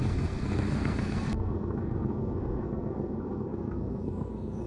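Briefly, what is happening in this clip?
Wind buffeting the microphone over open water: a steady, loud low rumble.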